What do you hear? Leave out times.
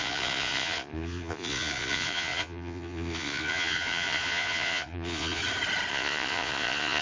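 Hand-held turning chisel cutting into spinning wood on a lathe: a continuous rasping scrape as shavings come off, broken by a few short pauses.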